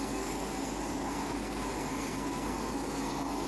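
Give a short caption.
Samrat thresher running steadily under load, a continuous mechanical drone with a constant hum.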